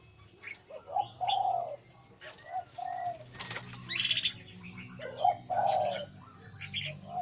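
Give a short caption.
Doves cooing over and over, short low notes in twos and threes, with scattered higher chirps from other small birds.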